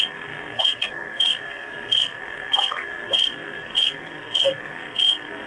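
A small night-calling animal chirping: short, high chirps repeated evenly, about three every two seconds, over a steady faint high whine.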